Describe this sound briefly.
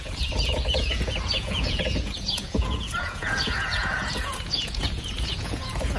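A flock of ducklings peeping continuously in high, rapid chirps, with a few louder clucks from the chickens now and then.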